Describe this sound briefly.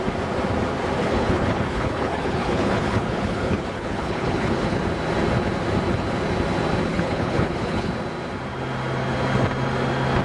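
Honda Gold Wing motorcycle riding at highway speed: steady wind rush on the microphone over the engine's low hum.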